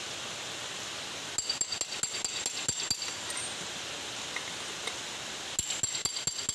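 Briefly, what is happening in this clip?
Hammer tapping a steel socket used as a drift to seat a new oil seal in a steel-rack pinion housing.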